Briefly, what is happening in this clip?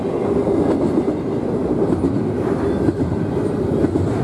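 Double-stack intermodal well cars rolling past on steel wheels and rails, a loud, steady rumble.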